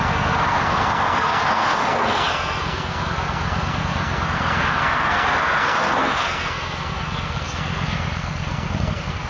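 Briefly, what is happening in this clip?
Yamaha V-Star 1300's V-twin engine idling with a steady low pulse, while the rush of passing traffic swells and fades several times.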